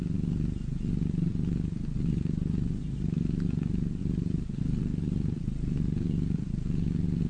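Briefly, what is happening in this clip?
Cat purring, a low, steady purr that runs on without a break.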